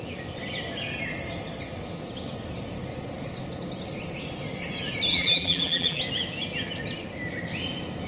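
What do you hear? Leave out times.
Songbirds singing outdoors.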